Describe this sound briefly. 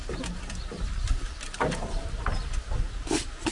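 Folding camp chair being collapsed and packed away.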